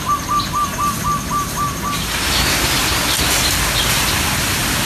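A bird calling: a run of about eight short, evenly spaced notes, each with a slight upturn, lasting about two seconds, then faint outdoor hiss.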